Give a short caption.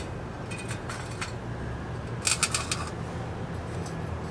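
Metal mosquito-coil holder being handled.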